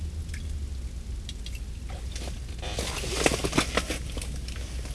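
A hooked catfish splashing and thrashing in the ice-fishing hole as it is drawn up, starting about three seconds in. Under it runs a steady low rumble.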